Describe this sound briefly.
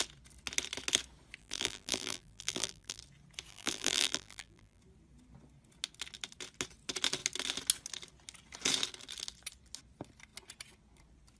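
Utility knife blade cutting and scraping through a bar of soap scored into small cubes, with dry crackling crunches as the pieces break off.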